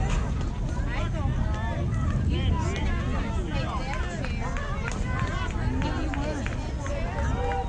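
Many overlapping voices of young softball players and spectators calling out and chattering at once, several of them high-pitched, over a steady low rumble.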